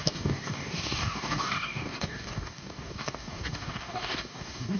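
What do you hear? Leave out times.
Young Zwartbles lambs bleating over and over, high quavering calls from several lambs, crowding round the shepherd in expectation of their evening feed.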